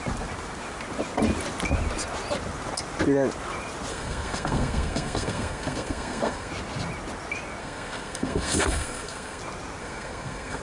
El Cajas national park, Llaviucu Lake.
Returning from the river west from the lake, I met a family of fishermen which were staying at the dock for the night.
Recorded with TASCAM DR100 built-in mics and a homemade windshield.
4 September, 18:30